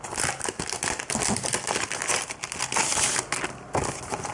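Sheets of printed die-cut card rustling and crinkling in the hands as they are handled and leafed through, in irregular rustles with the sharpest about half a second in.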